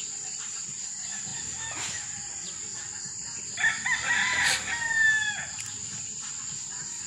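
A rooster crowing once, about three and a half seconds in, for roughly two seconds, over a steady high-pitched insect drone.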